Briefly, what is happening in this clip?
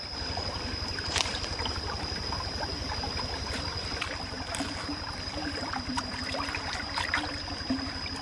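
A small stream trickling over rocks.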